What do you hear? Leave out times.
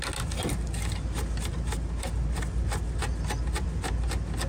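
Cordless power driver running in three short spells, each spinning up to a steady whine, as it backs screws out of a diecast model car's chassis. Light clicks and taps of small parts being handled come in between.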